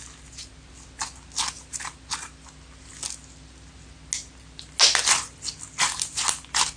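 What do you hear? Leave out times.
Hands stretching, squeezing and mixing glossy slime: a string of short sticky clicks and pops.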